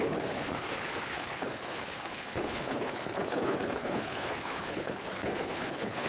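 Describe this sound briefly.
Fireworks going off all around: a continuous dense crackle of firecrackers, with frequent louder bangs and bursts from rockets and aerial shells.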